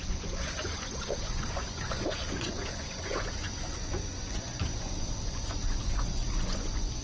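Light splashing and sloshing at the water surface as a bass swirls at a lure, with scattered small clicks over a steady high insect drone and a low wind rumble.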